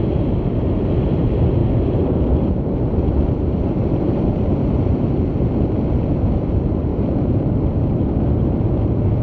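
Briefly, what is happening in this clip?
Wind rushing and buffeting over the camera's microphone during a tandem paraglider flight: a loud, steady rush of air noise.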